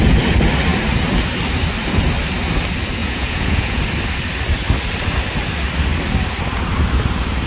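Wind buffeting the microphone in an uneven low rumble, over a steady rushing hiss of outdoor noise.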